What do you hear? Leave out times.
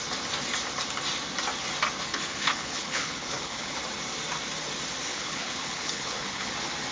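Chicken pieces and coconut strips sizzling in a pan of spiced oil while a wooden spatula stirs them, with frequent short scrapes and clicks against the pan. The meat is being browned in the spice paste (kosha) before water is added.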